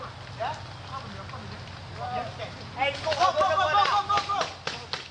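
Paintball game: shouted voices about halfway through, then a run of sharp pops from paintball markers firing near the end, over a steady low hum.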